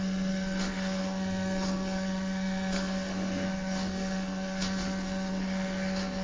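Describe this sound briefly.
Desktop printer printing a page.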